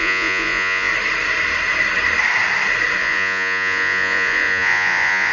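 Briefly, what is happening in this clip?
Table saw running steadily at full speed with no cut being made: a steady whirring hiss from the spinning blade over a low motor hum.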